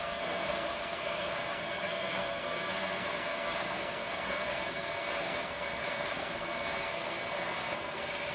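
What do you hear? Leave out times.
Chainsaw on a long-bar chainsaw mill running steadily under load, ripping lengthwise through a large log.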